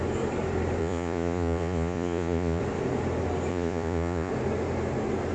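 Steady, loud mechanical drone of large ventilation blower fans running, with a low electrical hum.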